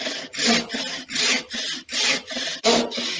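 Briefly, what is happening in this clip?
Hand sawing through a block of wood with a long-bladed frame saw.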